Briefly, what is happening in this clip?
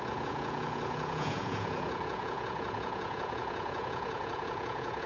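A pulling truck's engine running loud and steady at high revs.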